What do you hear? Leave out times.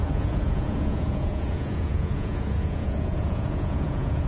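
Passenger ferry's engines droning loudly in a deep, steady rumble inside the seated cabin.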